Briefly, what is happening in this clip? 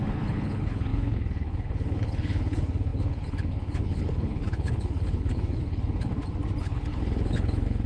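Honda Pioneer 520 side-by-side's single-cylinder engine running steadily, with occasional knocks and rattles over it.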